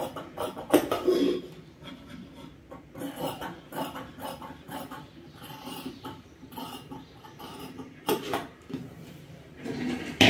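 Tailor's shears cutting through fabric on a table, the metal blades clicking in irregular snips, with a sharper clack about half a second in and another near the end.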